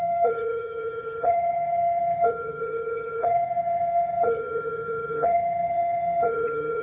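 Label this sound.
level crossing alarm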